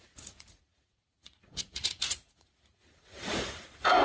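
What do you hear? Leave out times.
Metal hardware being handled and fitted.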